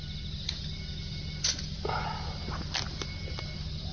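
Three sharp clicks about a second apart, the middle one loudest, over a steady low hum.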